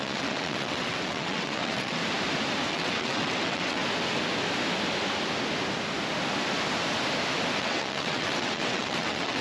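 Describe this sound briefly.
Niagara River rapids above Niagara Falls rushing fast and hard: a loud, steady wash of churning water.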